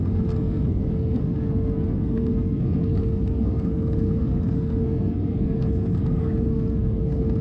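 Steady cabin noise inside an Airbus A320neo airliner: a deep, even rumble of engines and airflow with a steady mid-pitched tone running through it.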